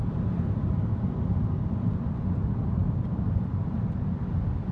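Steady low rumble of road and engine noise inside a car's cabin while it drives along a highway.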